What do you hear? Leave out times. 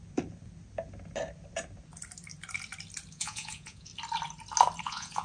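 Purple toy slime being squeezed, stretched and pulled apart by hand, giving many small irregular sticky clicks and squelching pops.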